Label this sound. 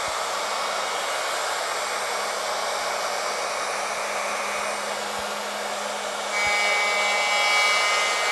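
router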